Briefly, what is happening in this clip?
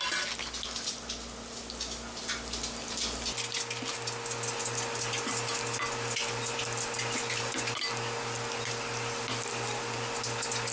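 Wooden spatula and chopsticks scraping and tapping against a nonstick frying pan and a ceramic plate as stir-fried pork and kimchi is served out.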